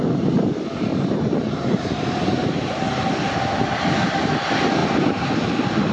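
Airbus A330-200 twin turbofan engines at take-off power during the take-off roll: a loud, steady jet rumble, with a faint whine that rises slightly in pitch in the second half.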